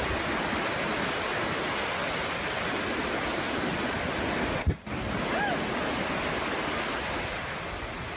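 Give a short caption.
Surf breaking and washing onto a sandy beach, a steady rush of waves throughout.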